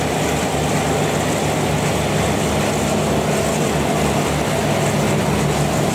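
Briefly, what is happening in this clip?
Hovercraft running.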